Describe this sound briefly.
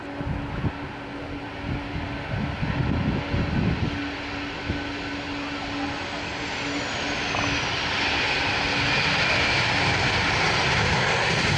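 Boeing 737-800's CFM56 turbofan engines on a landing pass: a high whine falls in pitch as the jet comes in.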